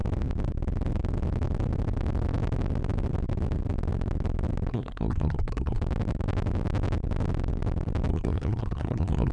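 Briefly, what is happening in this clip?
Bell UH-1 Huey helicopter in flight, heard from inside the cockpit: loud, steady rotor and gas-turbine engine noise.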